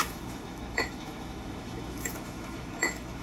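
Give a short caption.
A metal fork clinking against dishes while a microwaved fried egg is slid out of its dish: about seven separate short, sharp clinks.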